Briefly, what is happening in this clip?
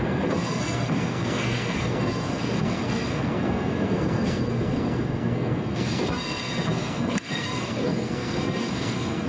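Doctor Yellow, a class 923 Shinkansen inspection train, rolling through a level crossing with its wheels squealing in steady high tones over a continuous rail rumble, with scattered sharp clicks.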